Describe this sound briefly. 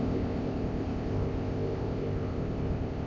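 Locomotive running as it rolls slowly into the station, a steady low rumble with a held mid-pitched hum.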